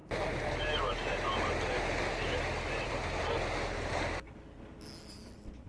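Boat engine running under wind and sea noise, cutting off sharply about four seconds in, leaving a quieter hiss.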